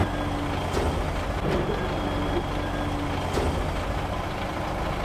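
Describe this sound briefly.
The diesel engine of a Claas Torion 1914 wheel loader runs and revs up and down as it scoops chopped maize silage and tips it into a truck's semi-trailer.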